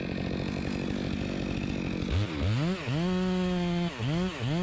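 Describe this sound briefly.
Stihl MS 462 two-stroke chainsaw running at full throttle while cutting through a tree trunk at its base to fell it. The engine note dips and comes back up a few times.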